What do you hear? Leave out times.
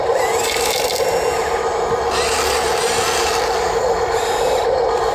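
Small electric gear motors of radio-controlled model excavators whining steadily as the arms and bucket work.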